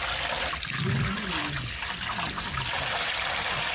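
Water trickling steadily over stones.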